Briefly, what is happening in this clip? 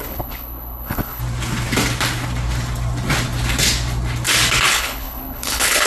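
A gift package being opened by hand.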